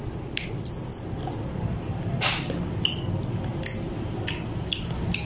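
A person chewing food close to the microphone: an irregular series of short, wet mouth clicks and smacks over a low steady background.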